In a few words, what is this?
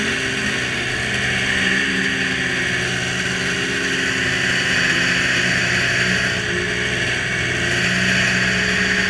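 snowmobile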